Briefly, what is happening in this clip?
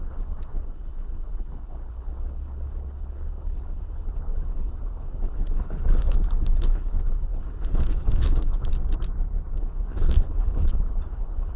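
Jeep driving on a dirt and gravel wash trail, heard from a dashboard camera in the cab: a steady low rumble of engine and tyres.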